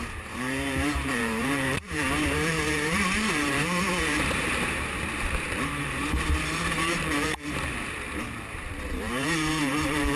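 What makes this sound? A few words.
dirt bike engine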